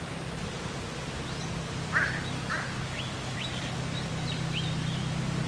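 Birds calling in the open: two loud harsh calls about two seconds in, followed by a run of short high chirps. A low steady hum runs underneath and grows a little louder near the end.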